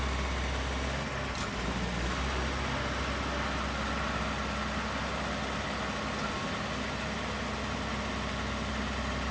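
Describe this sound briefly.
Caterpillar 730 articulated dump truck's diesel engine running steadily while the hydraulic rams tip the dump body up and lower it again.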